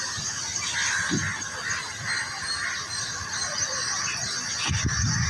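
A calf bawls for its mother: a single pitched moo begins just before the end. It is preceded by loud low thuds from about a second earlier, over a faint background.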